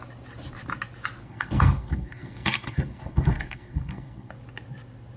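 Plastic Lego bricks clicking and tapping as they are handled and fitted together, in scattered light clicks with a few soft knocks near the middle.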